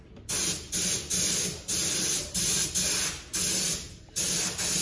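Repeated bursts of hissing spray in a steady rhythm: about eight, each roughly half a second long, with short gaps between.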